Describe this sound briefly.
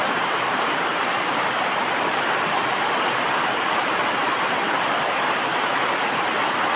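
A loud, steady rushing noise with no distinct events and no change in level.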